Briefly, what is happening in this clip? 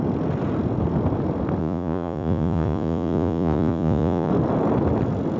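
Motorcycle running steadily while being ridden along a road, heard from the rider's seat.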